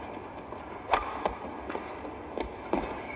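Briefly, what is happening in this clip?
Badminton rally: rackets strike the feathered shuttlecock back and forth.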